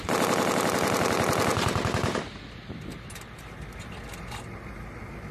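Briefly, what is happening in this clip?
Machine gun firing automatic bursts: a short burst.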